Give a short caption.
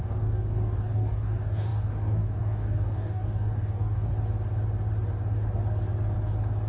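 Cabin sound of a 1975 AM General bus under way.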